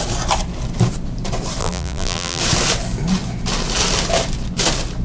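Tissue paper rustling and crinkling in irregular bursts as it is unfolded from a packed cardboard box, with a few sharp clicks.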